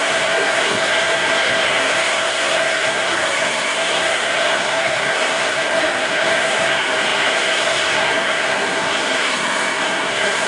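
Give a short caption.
Jet aircraft turbines running steadily: a constant whine with several steady tones over a broad rushing hiss.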